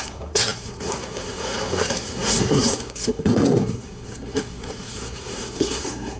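Cardboard shipping box being opened and handled: scattered rustling and scraping of cardboard and packing, with a louder thump about three and a half seconds in.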